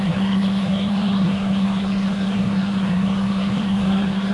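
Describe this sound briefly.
A steady low hum that cuts in and out abruptly, with faint, scattered bird chirps.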